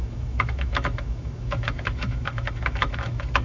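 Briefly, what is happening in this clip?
Typing on a computer keyboard: quick runs of key clicks.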